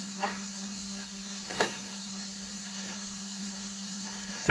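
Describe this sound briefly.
Steady low electrical hum, with two faint ticks of fingers working a wire clip into the fabric-covered wing rib.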